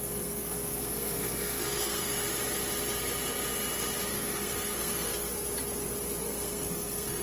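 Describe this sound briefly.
A stationary woodworking power tool running steadily with a constant hum while cherry is milled.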